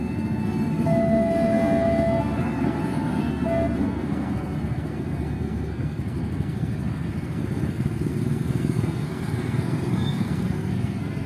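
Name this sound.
crossing alarm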